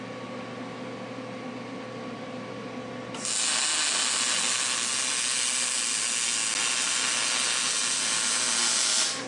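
MIG welding arc from a Vulcan OmniPro 220 running solid wire with argon shielding gas: a steady sizzling hiss that starts about three and a half seconds in and stops sharply about six seconds later. A steady machine hum runs underneath.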